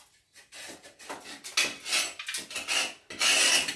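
Hand scraper scraping at a tiled wall in a run of uneven strokes, the longest and loudest near the end.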